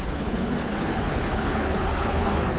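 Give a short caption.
Steady low rumble of an engine running nearby, with a faint hum in the bass.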